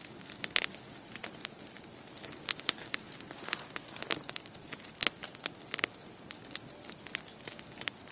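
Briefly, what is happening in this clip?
Wood campfire crackling, with frequent sharp, irregular pops over a faint hiss.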